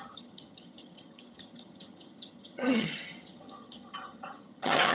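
Deadlift: a man's straining grunt about three seconds in as he pulls a loaded barbell, then near the end a loud clatter as the iron plates are set down on the floor. Fast light ticking, about five a second, runs through the first half.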